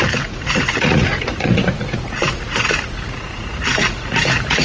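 Small plastic clicks and taps from handling an RC truck's steering servo and its wiring as the servo lead is unplugged from the receiver, with a quicker run of light ticks near the end.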